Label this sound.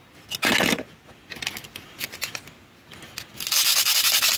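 Velcro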